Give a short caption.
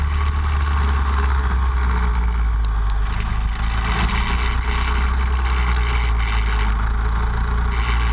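Go-kart engine running hard at track speed, heard onboard, with a steady low rumble of wind buffeting the microphone.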